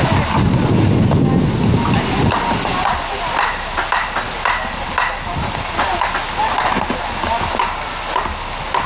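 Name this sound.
wood chopping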